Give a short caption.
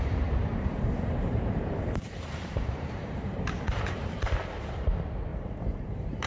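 Aerial fireworks display: about a dozen sharp bangs and cracks of bursting shells at uneven intervals, several in quick pairs, over a steady low rumble.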